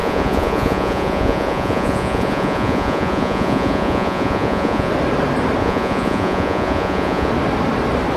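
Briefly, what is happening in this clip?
Steady, even rushing background noise of a large exhibition hall, with no distinct events.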